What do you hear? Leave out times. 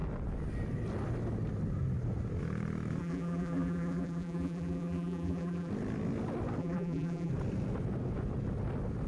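Motorcycle ridden at speed on a road: heavy wind buffeting on the microphone over the engine and tyre noise.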